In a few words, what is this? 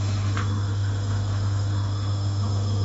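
electrical hum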